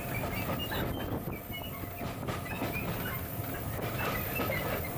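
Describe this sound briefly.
Heritage passenger train running along the line, heard from aboard a carriage: a steady rumble of wheels on the track with clicking over the rail joints and brief, faint high wheel squeals.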